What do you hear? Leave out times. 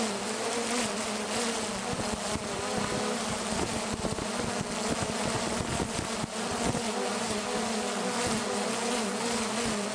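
3DR Solo quadcopter's electric motors and propellers buzzing steadily, heard from on board.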